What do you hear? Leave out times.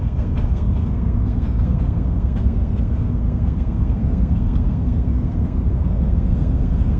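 Steady low rumble of a freight train of covered hoppers rolling along, heard from a vehicle pacing it on the road beside the track and mixed with the vehicle's own road and wind noise.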